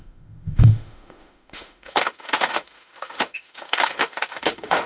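Lid of a large plywood shipping crate with metal-edged corners being worked loose and lifted by hand. One thump about a second in, then a fast run of sharp wooden cracks and knocks.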